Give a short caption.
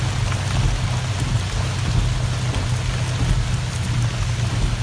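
Heavy rain pouring down steadily as a dense, loud hiss.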